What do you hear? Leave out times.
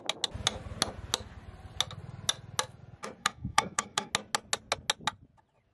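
A chisel being struck to cut a thin wooden knife-handle scale.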